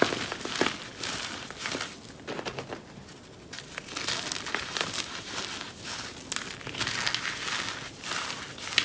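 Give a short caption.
Cornstarch chunks crunching and crumbling as they are squeezed and broken apart by hand into powder, in irregular bursts.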